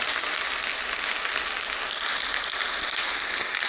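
Mkhanfar pancake frying in a little oil in a nonstick pan: a steady sizzle with scattered small crackles and pops.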